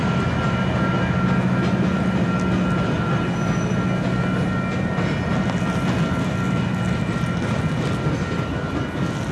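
Diesel-hauled Union Pacific freight train passing, its locomotive engines giving a steady low rumble with a thin steady whine above it and light rail clicks, fading slightly near the end.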